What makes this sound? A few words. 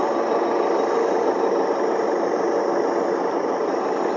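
truck engine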